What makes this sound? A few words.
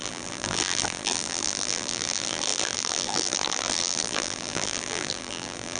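handling noise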